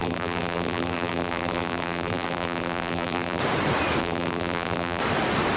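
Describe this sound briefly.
Steady, even outdoor hiss, with a few faint, short, high bird chirps scattered through it.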